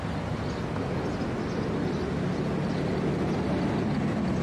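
A steady low mechanical rumble, like engine or traffic noise, growing slightly louder toward the end.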